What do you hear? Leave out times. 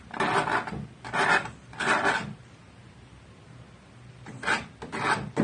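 Paintbrush scraping across a canvas in short strokes.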